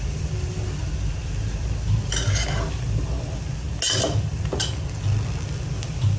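Perforated stainless steel spatula scraping and clinking against a steel pot as cooked rice pulao is stirred and fluffed, a few separate scrapes with the loudest about halfway through, over a steady low hum.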